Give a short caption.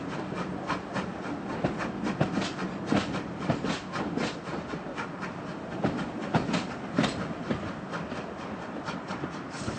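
Steam locomotive working a passenger train away.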